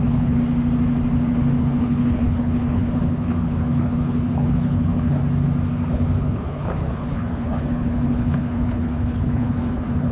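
Steady mechanical hum: an even, unbroken low drone with a constant pitch, like a running motor or compressor.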